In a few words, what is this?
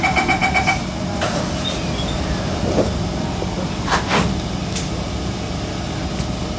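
metro train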